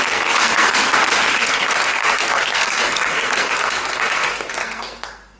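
Audience applauding, with dense clapping that dies away about five seconds in.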